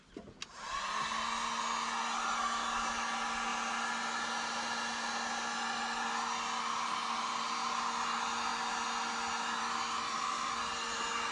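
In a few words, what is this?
heat gun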